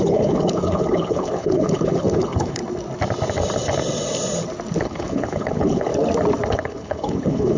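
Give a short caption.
Scuba diver breathing through a regulator.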